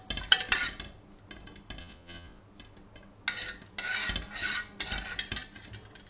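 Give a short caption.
A steel spoon stirring milk in a metal pot, scraping and clinking against the pot's sides and bottom.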